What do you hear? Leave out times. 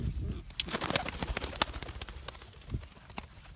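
A pigeon cooing softly a few times under loud rustling and crunching of footsteps in dry grass, which come in two spells.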